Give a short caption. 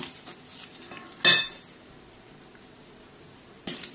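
Metal spoon clinking and scraping against a ceramic bowl while mashing and stirring a soft cheese mixture.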